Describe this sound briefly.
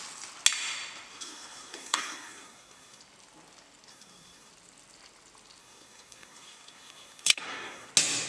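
A metal spatula stirring a thick egg masala gravy in a pan, clicking and scraping against the pan at irregular moments, over a steady sizzle of the curry simmering.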